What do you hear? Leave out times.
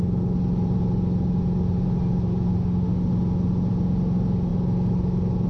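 Cessna 150's Continental O-200 engine and propeller running steadily in flight, a constant low drone heard from inside the cockpit.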